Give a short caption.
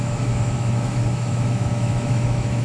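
A steady low machine drone, with a faint steady whine above it.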